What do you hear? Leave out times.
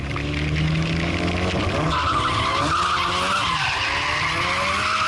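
Turbocharged SR20 four-cylinder of a Nissan S13 Silvia, heard from inside the cabin while drifting: engine revs rising and falling over a continuous, wavering squeal from the sliding rear tyres.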